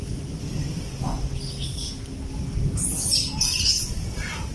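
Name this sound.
animal call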